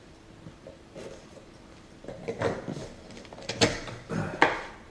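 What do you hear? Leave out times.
Cardboard reel box being handled and opened on a wooden table.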